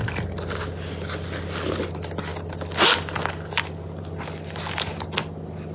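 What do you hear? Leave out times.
Handling of a pleated leather Loewe Bracelet Pouch and the small zippered pouches inside it: the bag's metal zip is opened, and pouches are pulled out and set down, giving irregular rustling, scraping and small clicks of leather, fabric and metal hardware.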